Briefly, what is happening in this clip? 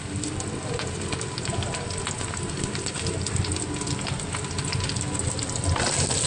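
Chopped onions sizzling in hot oil with mustard seeds and curry leaves in a kadai, a steady crackling hiss scattered with sharp pops.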